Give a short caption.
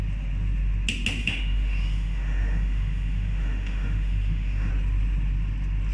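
Metal ladle stirring rice in a large metal cooking pot.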